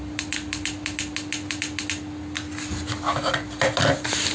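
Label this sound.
remote control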